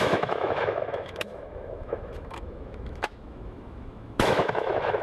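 12-bore over-and-under shotgun fired twice, about four seconds apart: one barrel into a leather penetration target, then one into a pattern card. Each shot is a sharp report followed by a ringing echo.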